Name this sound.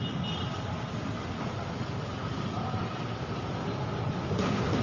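traffic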